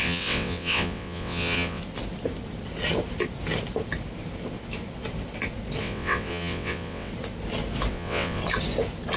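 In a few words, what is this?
eating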